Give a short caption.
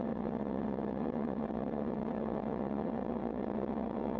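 Kawasaki Ninja 300 parallel-twin engine running at steady revs, heard from a camera mounted on the bike, over a constant rush of wind noise.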